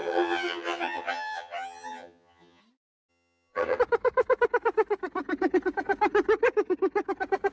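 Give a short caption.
Hyena calls. It opens with a low rising whoop.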